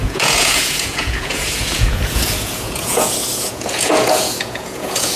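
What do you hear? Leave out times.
Manual wheelchair being rolled over a tile floor: faint, irregular rattles, clicks and knocks from its frame and wheels.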